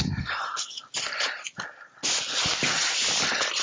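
Nylon backpack fabric rustling and scraping as a tent is stuffed into the pack, with a denser, louder stretch of rustling from about halfway through.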